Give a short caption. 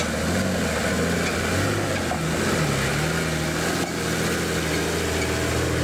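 Nissan GU Patrol's TD42T turbo-diesel straight-six running at low revs while the 4WD crawls over a rocky track.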